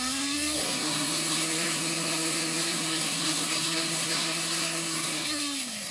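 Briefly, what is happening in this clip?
Saito FA-72 four-stroke model-airplane glow engine running with its propeller, first at low speed.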